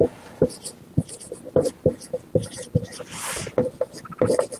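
Dry-erase marker writing on a whiteboard: a string of short, faint strokes and taps as letters are drawn, with a couple of longer sweeping strokes.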